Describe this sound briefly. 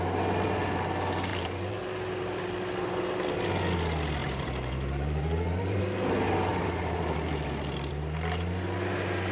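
Vermeer 502 stump grinder's engine running at full speed while its cutter wheel grinds into a tree stump.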